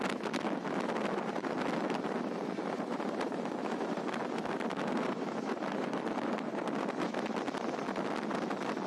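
Steady rush of wind and road noise from a moving SUV, with wind buffeting the microphone.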